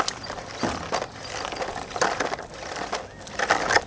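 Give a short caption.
Nylon trimmer line being wound by hand onto a Stihl AutoCut trimmer head's plastic spool.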